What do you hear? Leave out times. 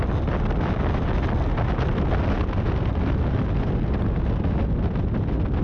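Light aircraft engine and propeller running steadily while the plane taxis on a grass strip, heavily mixed with wind buffeting on the externally mounted microphone.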